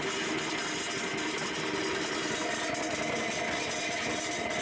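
Concrete mixer running steadily, its drum turning over a wet concrete mix.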